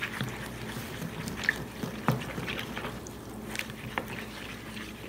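Metal spoon stirring a thin flour-and-water paste in a small bowl: faint wet squishing with a few scattered light clicks of the spoon against the bowl.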